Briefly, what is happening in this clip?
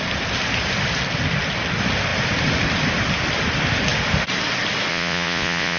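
Hurricane eyewall wind and heavy rain: a steady hiss of rain.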